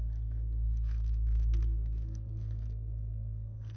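White bakery tissue paper crinkling and rustling around donuts being handled, in irregular crackles over a steady low rumble.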